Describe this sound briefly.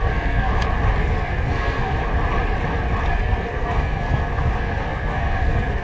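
Steady drone of a vehicle on the move, holding an even pitch throughout, over a heavy low rumble of wind on the microphone.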